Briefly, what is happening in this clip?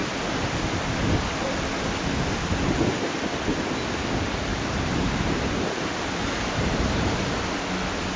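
Wind buffeting the microphone over the wash of the sea.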